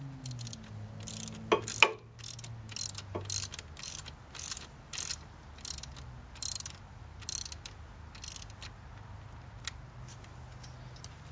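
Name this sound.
ratchet wrench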